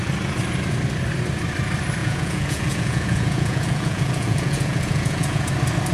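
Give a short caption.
Diesel-electric locomotive hauling a passenger train and approaching at low speed, its engine running with a steady low drone that grows louder as it nears.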